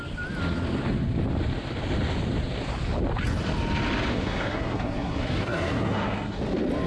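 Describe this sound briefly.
Wind rushing over the microphone while a snowboard slides and scrapes across packed snow.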